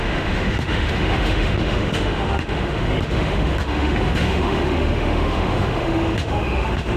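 Butcher's cleaver chopping goat meat on a wooden log chopping block: sharp knocks roughly once a second, with a short pause midway, over a steady din of street noise and voices.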